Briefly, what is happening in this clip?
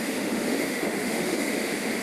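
Rough sea surf: waves breaking and washing up onto a sandy beach, a steady noise that swells slightly and eases again.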